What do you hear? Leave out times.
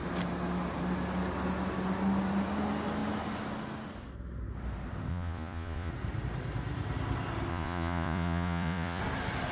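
Diesel bus engines running as single-deck service buses move off.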